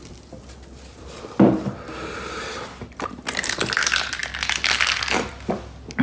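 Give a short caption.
Thin plastic soda bottle crinkling as it is gripped and squeezed.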